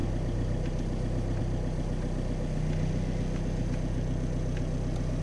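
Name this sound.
diesel car engine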